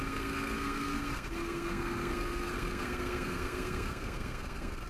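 1973 Honda CB450's parallel-twin engine running at a steady pitch near its top speed, under heavy wind rush. The note breaks briefly about one and a half seconds in, then drops away near the end, leaving mostly wind.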